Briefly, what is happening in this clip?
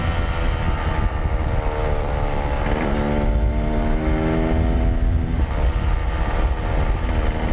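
Yamaha RX-King's single-cylinder two-stroke engine running under way, its pitch holding, climbing and dropping with throttle and gear changes. Heavy wind rumble on the microphone underneath.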